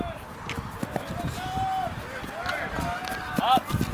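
Players shouting calls across an open playing field, unintelligible at a distance. There is one drawn-out call around the middle and a louder, higher shout near the end.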